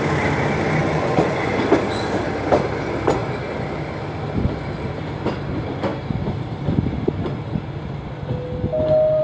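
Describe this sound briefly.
Kanto Railway KiHa 2001 diesel railcar passing close by at low shunting speed.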